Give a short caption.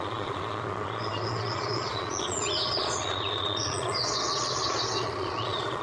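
Great tit singing.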